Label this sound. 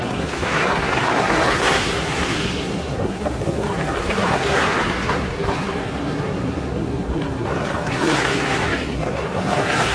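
lake water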